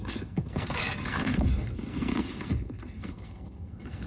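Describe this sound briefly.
Hands fitting a metal under-dash panel and starting its quarter-inch screws by hand: irregular rustling, taps and small metal clicks.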